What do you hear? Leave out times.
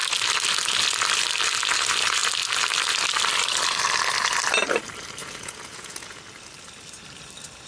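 Food frying in a hot pan.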